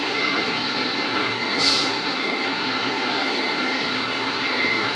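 A steady mechanical hum with a few constant whining tones, like background machinery, and one short bright sound about two seconds in as shims and tappets are handled.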